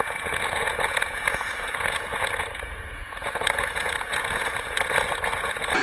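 Bee vacuum hose working close to the comb: a steady rushing of air with a low rumble and many small ticks throughout. It starts and stops abruptly at cuts, about the start and near the end.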